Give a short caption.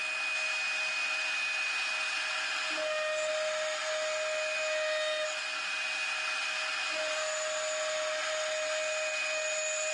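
A 0.75 kW CNC router spindle whines steadily at a high pitch while a 2 mm end mill cuts aluminium angle.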